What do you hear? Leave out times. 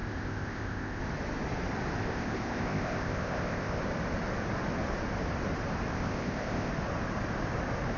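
Steady rushing of the Salto de Eyipantla waterfall, a heavy flow of water plunging over the cliff into the pool below.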